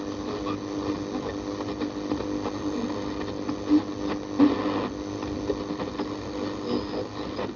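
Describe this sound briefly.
Sony CXA1619 receiver board on the shortwave band putting out static with a steady buzzing hum and occasional crackles: noise on the band caused by electromagnetic interference.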